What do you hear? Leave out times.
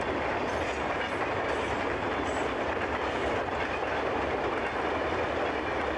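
CSX freight train rolling past at steady speed, a continuous rumble of wheels on rail that holds level throughout.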